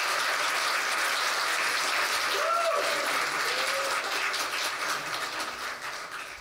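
Audience applauding, with a short cheer from a voice about two and a half seconds in. The applause dies away near the end.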